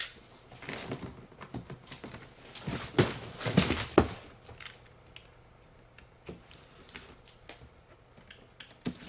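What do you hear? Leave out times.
A large cardboard box being handled: rustling and scraping cardboard.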